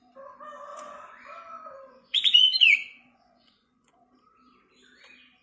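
Black-crested bulbul singing. A warbling phrase comes first, then a loud, brief burst of sharp high notes ending in a falling whistle about two seconds in, and a few faint notes near the end.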